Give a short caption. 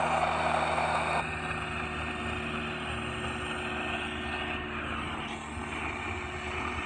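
Shop vac motor running steadily on a homemade upholstery extractor.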